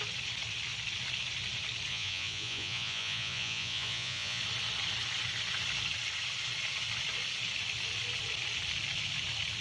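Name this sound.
frying fish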